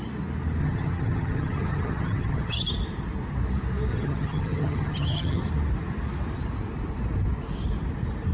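A bird gives a short, high call about every two and a half seconds, three times, over a steady low rumble.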